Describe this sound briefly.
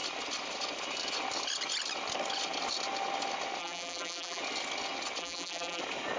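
Rubber front hood seal squeaking and rubbing as it is worked through the WD-40-lubricated channel around a 1961 VW Beetle's hood opening, in short irregular bursts with scattered clicks.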